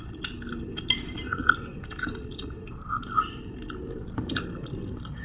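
A person chewing a mouthful of fried cempedak fritter, with small scattered mouth clicks, over a steady low hum.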